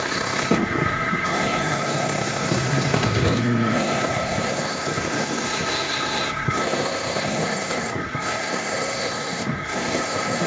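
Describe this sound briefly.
Wood lathe running while a turning tool roughs down an out-of-round, bark-covered log blank.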